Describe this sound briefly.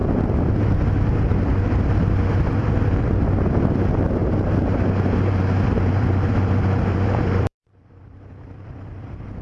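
Small boat's motor running steadily with a low hum, mixed with wind on the microphone.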